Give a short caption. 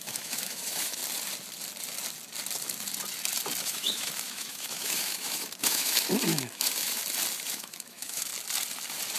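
Clear plastic flower sleeves crinkling and rustling steadily as wrapped hydrangea bunches are handled and packed into a cardboard box.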